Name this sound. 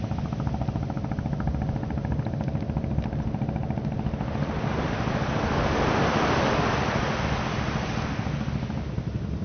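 ocean waves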